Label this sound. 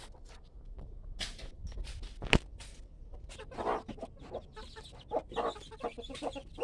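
chicken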